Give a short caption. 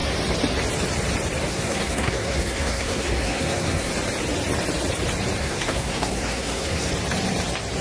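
Heavy rain and hail pelting down in a storm, a steady dense hiss.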